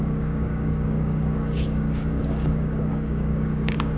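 Steady low mechanical hum of workshop background machinery, with a few faint ticks of small metal carburetor parts being handled. Just before the end comes a sharper click as the lid comes off a plastic grease tub.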